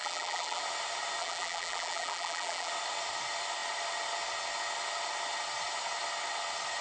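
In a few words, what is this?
table saw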